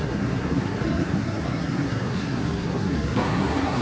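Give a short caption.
Steady wind noise on the microphone, heavy at the low end, over the hiss of ocean surf.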